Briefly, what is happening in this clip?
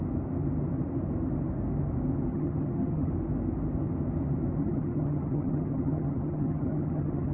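Steady cabin noise of a Boeing 737 MAX 8 in flight during descent: an even, low roar of airflow and its CFM LEAP-1B engines.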